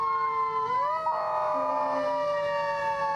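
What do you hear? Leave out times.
Fire truck sirens wailing, several overlapping.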